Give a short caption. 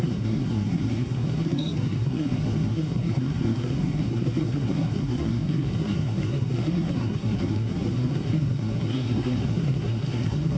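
Steady cabin noise inside a Boeing 777-300ER in flight: the low, even roar of its GE90 engines and the airflow over the fuselage, heard at a window seat during the descent.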